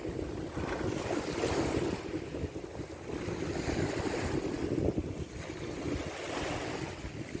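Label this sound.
ocean waves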